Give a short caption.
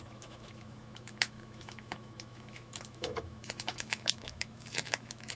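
Plastic liquid-soup sachets crinkling and tearing as they are opened and squeezed into instant ramen cups: a scatter of small crackles and ticks.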